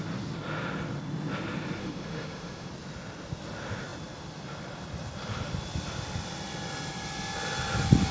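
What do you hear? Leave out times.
Electric motor and propeller of a Dynam Beaver RC model plane making a low pass with flaps down.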